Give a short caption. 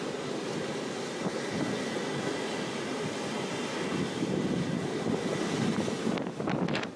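Wind buffeting the microphone in gusts, over the steady running of a fire engine pumping water up its aerial ladder.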